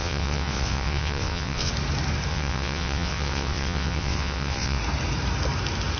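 Steady hiss of water spraying from a splash pad's overhead arch nozzle and pattering onto the ground, with a faint low rumble underneath.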